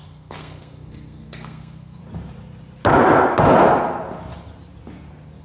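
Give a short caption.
Two pairs of heavy wooden thuds: the 4x4 crossbar being knocked down into the notch cut in the upright.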